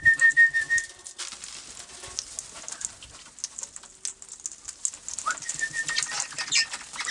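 Wild Australian king parrots flapping and scrabbling as they fly in and land, with a high whistle that glides up and then holds on a warbling note for about a second and a half at the start, and again more briefly near the end.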